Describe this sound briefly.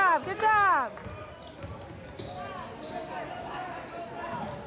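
Basketball game in a large echoing gym: a ball dribbling on the hardwood court and a steady hubbub of spectators' and players' voices.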